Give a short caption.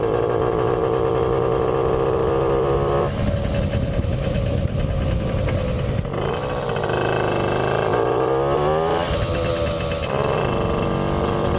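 Puch Maxi moped's small two-stroke single-cylinder engine running under way, its pitch rising and falling several times with the throttle. It stutters at times with ignition misfires, which the rider puts down to a loose contact somewhere in the spark plug cap, plug or ignition lead.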